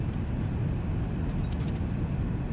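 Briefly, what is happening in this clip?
Steady low rumble of cabin noise inside an Airbus A380 economy cabin in flight: engine and airflow noise. A few faint clicks sound over it.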